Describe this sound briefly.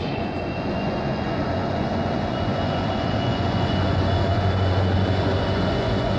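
Diesel locomotives running light engine past a station: engine noise with a steady high whine that slowly fades as the first locomotive draws away.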